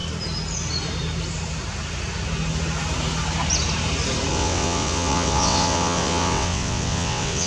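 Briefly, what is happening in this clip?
Birds chirping, short high calls repeated many times throughout, over a steady low background noise.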